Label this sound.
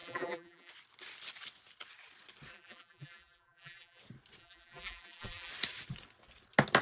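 plastic wrap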